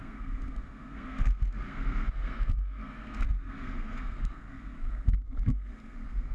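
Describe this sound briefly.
Downhill mountain bike ridden fast over a dirt trail: a steady rumble of tyres and wind on the GoPro's microphone, with the bike rattling and knocking over bumps.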